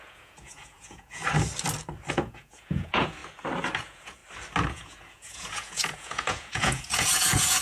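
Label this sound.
charger hum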